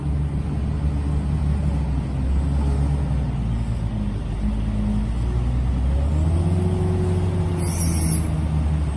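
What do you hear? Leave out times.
Komatsu WA250-5 wheel loader's diesel engine running.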